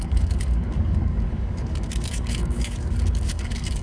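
Foil Pokémon booster pack wrapper crinkling in a run of irregular sharp rustles as it is torn open by hand, over a steady low rumble in the car.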